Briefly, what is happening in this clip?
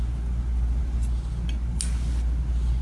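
Small scissor-type dog nail clippers snipping a dog's nails: sharp clicks at irregular intervals, a few of them much louder snaps, over a steady low hum.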